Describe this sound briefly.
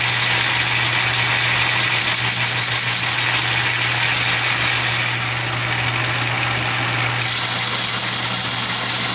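Metal lathe switched on and running steadily, its motor and gearing humming, while a boring bar cuts a recess inside the bore of a metal workpiece.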